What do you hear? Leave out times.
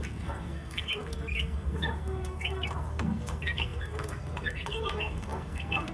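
A flock of young chickens cheeping and clucking as they peck at feed, with scattered sharp taps.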